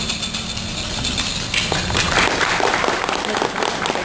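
Audience clapping, picking up into dense, irregular applause about two seconds in.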